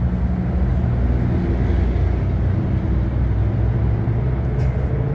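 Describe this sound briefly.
Car engine cranking on its starter without firing, with no current reaching the ignition coil.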